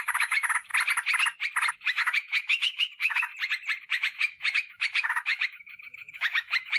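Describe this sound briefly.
Yellow-vented bulbul (trucukan) calls played as a lure recording.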